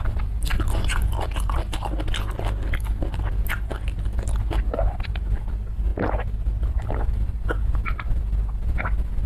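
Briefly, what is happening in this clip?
Close-miked chewing and crunching of food in a person's mouth: a long run of small, irregular crunches and wet clicks.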